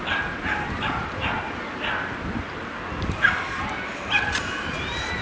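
A series of short, high calls from a distant animal, about two a second, with a few more later on, over steady open-air seaside background noise. Near the end a thin whistle-like tone rises and then drops.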